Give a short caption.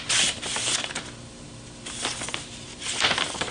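A paper envelope being torn open by hand and a folded sheet of paper pulled out and unfolded, giving bursts of paper tearing and crinkling.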